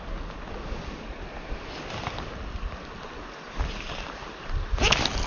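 Wind buffeting the microphone in low gusts over a steady rush of river water, with a brief louder noise near the end.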